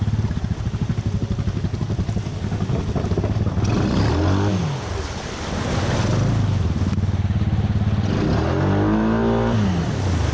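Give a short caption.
Honda Foreman 500 ATV's single-cylinder engine running under load as it wades through deep water, churning and splashing water around the machine.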